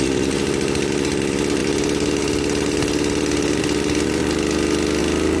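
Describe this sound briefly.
Maruyama MB260 brush cutter's 26cc two-stroke engine running steadily, first at idle.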